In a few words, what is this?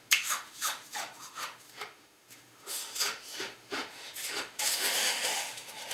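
ice chewing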